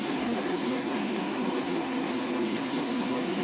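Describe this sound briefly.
Hobby spray booth's extraction fan running steadily: an even motor hum with a steady rush of air.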